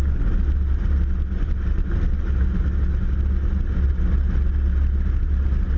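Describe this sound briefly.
Aeronca Champ's engine and propeller running at takeoff power, heard from inside the cabin as a loud, steady drone through the grass takeoff roll and liftoff.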